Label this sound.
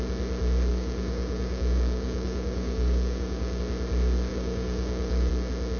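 hum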